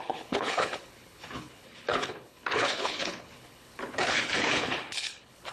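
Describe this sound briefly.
Kitchen clatter of a fork, a plate and takeout containers as food is moved onto the plate: irregular clicks, knocks and scrapes, with the crinkle of a clear plastic takeout lid being handled.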